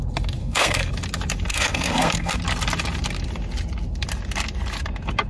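Plastic turkey-sausage packaging crinkling and tearing as the freshly opened package is handled and the sausages are pulled out. It comes as irregular sharp crackles, the loudest about half a second in.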